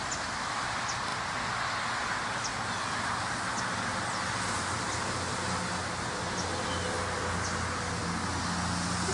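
Steady background road-traffic noise, with the low hum of a nearby motor vehicle's engine that grows louder over the second half.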